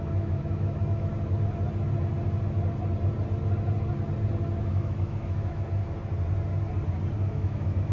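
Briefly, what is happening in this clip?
Self-propelled sprayer's engine running steadily as it drives across a hillside, heard inside the cab as an even, low hum.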